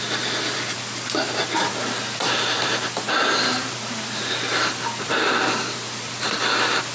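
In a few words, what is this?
breathing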